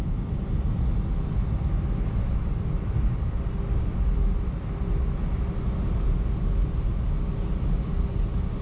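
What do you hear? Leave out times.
Jet airliner taxiing, heard from inside the cabin: a steady low rumble of the engines at idle and the wheels rolling over concrete.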